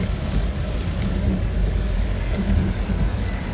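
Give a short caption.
A road vehicle passing by.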